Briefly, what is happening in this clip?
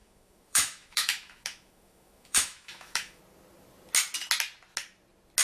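Handmade wooden lever-action rubber band rifle, a Winchester 1873 replica, having its mechanism worked and fired over and over.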